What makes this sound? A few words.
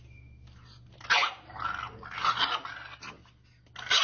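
dog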